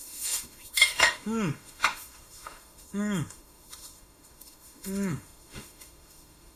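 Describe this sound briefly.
A person biting into and chewing the thick, crusty batter coating of a deep-fried wooden log.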